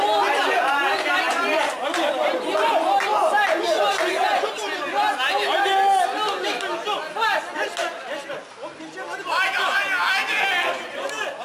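Several people talking over one another in continuous chatter, with a brief lull about two-thirds of the way through.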